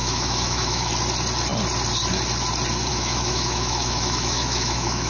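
Steady rush of running water with a low hum underneath, from an aquaponics system's flowing water and pump. A sharp click just before the end.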